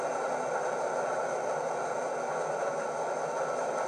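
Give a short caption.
Model Class 58 diesel locomotive's DCC sound decoder (ESU LokSound 5 with Howes sound) playing the diesel engine sound through a small ESU passive-radiator speaker: a steady engine note with no deep bass, as the loco draws to a stand and idles.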